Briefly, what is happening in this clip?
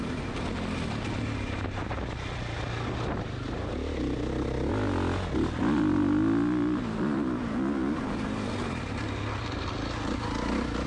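Dirt bike engine revving up and down as the rider accelerates and shifts.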